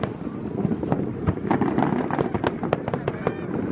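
Fireworks going off: many sharp cracks and pops in quick, irregular succession over a dense, steady low din.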